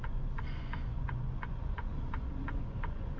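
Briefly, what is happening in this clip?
Diesel engine of a 2021 Freightliner Cascadia semi-truck running at low speed while the truck is backed into a spot, heard from inside the cab.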